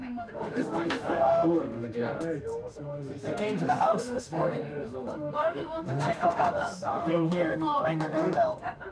Maribor, Medvedova, Babica - the other night
a late gathering
23 November 2011, 02:50